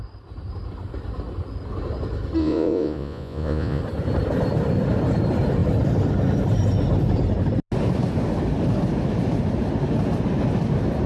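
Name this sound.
passenger train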